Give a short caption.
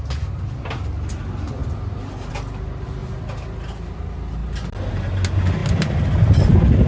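Wood fire under a stone griddle crackling, with scattered sharp pops, over a steady low rumble.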